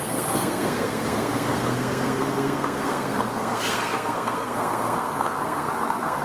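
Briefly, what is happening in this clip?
Steady road-traffic noise: cars running on a street.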